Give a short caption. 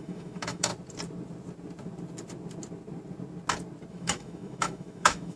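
Scattered sharp clicks and light rattles of a braided cable bundle and plastic connectors being handled and plugged in on a microserver's motherboard tray. They come in small clusters over a steady low hum.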